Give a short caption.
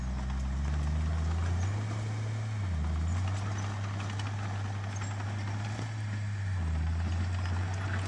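Heavy earthmoving machine's diesel engine running loudly.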